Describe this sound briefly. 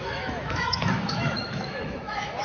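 Basketball dribbled on a hardwood gym floor, with repeated bounces under the indistinct voices of players and spectators in the gym.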